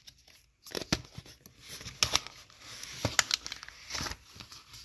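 A cardboard smartphone box being opened, its lid slid and lifted off. Rustling and scraping with several sharp clicks and taps, starting about a second in.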